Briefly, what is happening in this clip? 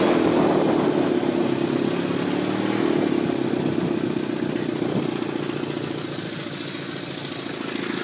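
18 hp Briggs & Stratton go-kart engine running under throttle.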